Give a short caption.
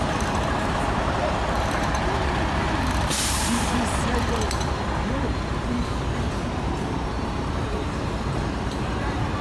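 Fire apparatus diesel engines idling with a steady low rumble, broken by two hisses.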